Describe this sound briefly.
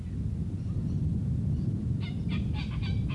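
Birds calling in short, scattered honking calls, with a quick run of several calls later on, over a steady low rumble.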